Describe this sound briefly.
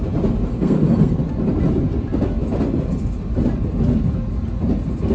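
Running noise of a train heard from inside the carriage.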